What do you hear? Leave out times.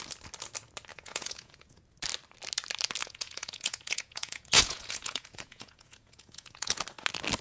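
Plastic wrapper of an e.frutti gummy pizza candy package crinkling in dense, sharp crackles as it is handled right up against the microphone.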